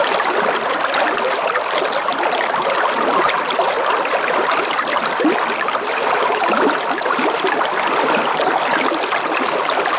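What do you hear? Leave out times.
River water flowing and babbling steadily, an even, unbroken rush.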